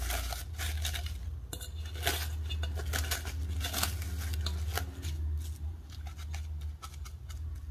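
Plastic cling film crinkling and rustling in a series of faint, irregular crackles as hands spread it and press it down onto the surface of orange cream in a metal saucepan.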